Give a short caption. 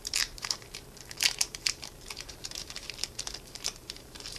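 Foil wrapper of a Magic: The Gathering booster pack crinkling and crackling irregularly as hands peel and tear it open.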